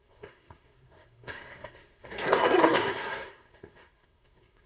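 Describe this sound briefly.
Golf practice swings.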